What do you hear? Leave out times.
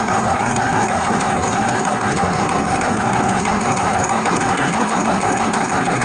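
Juki HZL-009 computerized sewing machine running steadily while it stitches out alphabet lettering: an even motor hum with a fast, regular ticking of the needle.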